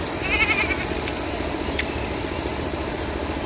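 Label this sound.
animal calls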